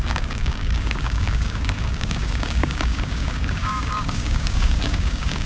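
Wind buffeting the microphone: a steady low rumble with scattered faint ticks. About three and a half seconds in, two short high notes sound.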